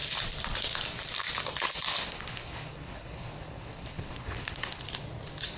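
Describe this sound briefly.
Trading card pack wrappers crinkling and tearing by hand in short, irregular bursts as packs are opened.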